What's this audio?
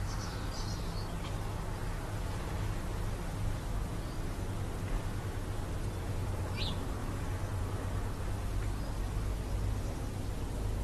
Soundscapes > Nature
Sub-Urban Garden Ambience with Birds Singing
Just the ambience of my garden, with the sounds of nature, the occasional vehicle going by and a bit of wind. Recorded with a 1st Generation DJI Mic and Processed with ocenAudio